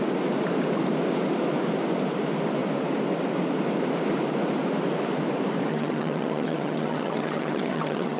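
River rapids rushing steadily, an even noise of fast-flowing water.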